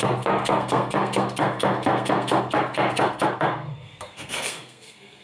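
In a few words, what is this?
knife chopping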